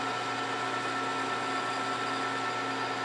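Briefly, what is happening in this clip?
Metal lathe running steadily while a lathe tool takes a turning cut along steel bar stock, throwing a curling chip. A steady machine whine with several held tones over the hiss of the cut.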